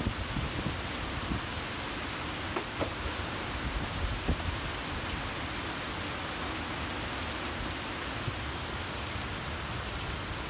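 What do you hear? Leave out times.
Heavy rain hissing steadily in a severe thunderstorm.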